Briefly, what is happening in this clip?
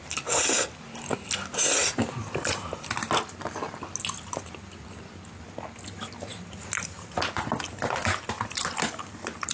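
Close-miked eating: a person chewing and biting mouthfuls of spaghetti and leftover bits of fried chicken, in irregular loud bursts, with a metal fork clicking and scraping in a plastic food tray.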